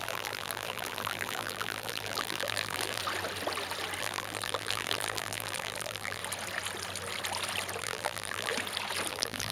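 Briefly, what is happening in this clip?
Water splashing and trickling along a small boat's hull as it sails.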